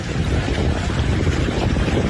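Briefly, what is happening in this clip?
Wind buffeting a phone's microphone outdoors.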